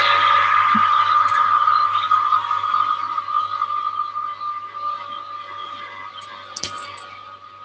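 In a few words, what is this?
vacuum pump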